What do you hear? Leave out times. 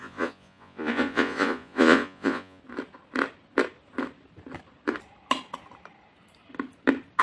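Close-up crunching and chewing of a stick of white chalk.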